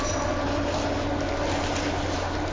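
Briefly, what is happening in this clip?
Steady machine noise with a constant low hum and a faint steady tone, broken by a few brief rustles and knocks from handling.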